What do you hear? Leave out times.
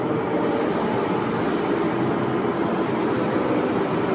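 Steady mechanical running noise of machine-shop machinery: a continuous rumble with a faint hum, without distinct knocks.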